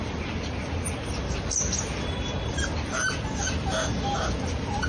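Husky puppies play-fighting, giving a few short high squeaks and yips in the second half, over a steady low rumble.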